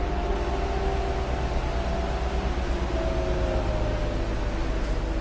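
Heuliez GX 317 GNV natural-gas city bus's engine and drivetrain running, with a steady low rumble and a whine that slowly falls in pitch.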